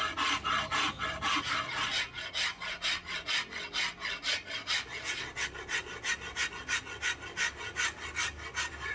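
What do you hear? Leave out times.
Hand file rasping along a curly padauk wood axe handle in quick, repeated back-and-forth strokes.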